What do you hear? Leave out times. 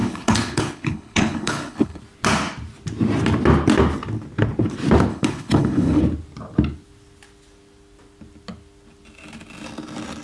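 Hard plastic toolbox being handled and unpacked: repeated knocks, clicks and thunks of the plastic case and lid.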